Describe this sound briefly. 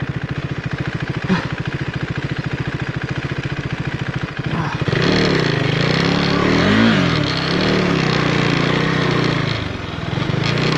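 KTM 390 Adventure's single-cylinder engine ticking over.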